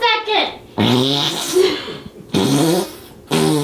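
A person making wordless vocal sounds: four drawn-out bursts of voice, each about half a second to a second long, with the pitch bending within each.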